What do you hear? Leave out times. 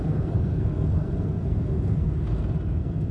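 Steady loud roar of a Boeing 747's jet engines at takeoff thrust, mixed with runway rumble, heard from inside the cabin during the takeoff roll.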